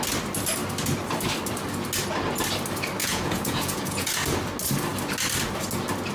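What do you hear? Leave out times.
Maltese dog jumping up at a fridge door.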